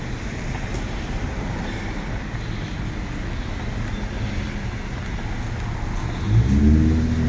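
Street traffic: a steady rumble of passing cars. About six and a half seconds in, a nearby car engine grows louder with a low steady pitch.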